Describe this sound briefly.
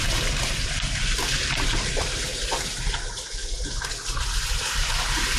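Dacia Duster SUV driving slowly over a muddy off-road track: tyres splashing and sloshing through wet ground, with scattered crackles of grit and a low engine rumble underneath.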